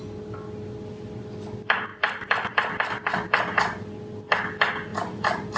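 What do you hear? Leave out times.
Chef's knife finely chopping celery on a plastic cutting board.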